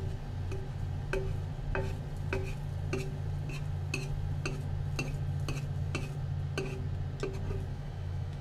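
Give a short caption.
Chopsticks clicking and tapping against an electric skillet's pan while lifting and folding a thin sheet of cooking egg for tamagoyaki.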